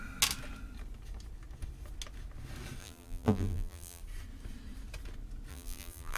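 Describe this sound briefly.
Clicks, taps and scraping from a screwdriver and hands working on a cassette recorder's plastic case and tape mechanism.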